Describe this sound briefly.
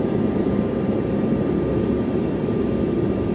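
Steady drone of a small passenger plane's engines and rushing air, heard from inside the cabin in flight, with a constant low hum running through it.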